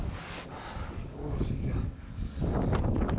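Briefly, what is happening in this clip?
Wind buffeting the microphone during a snowboard run.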